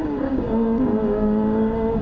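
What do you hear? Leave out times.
Inline-four sport motorcycle engine under way.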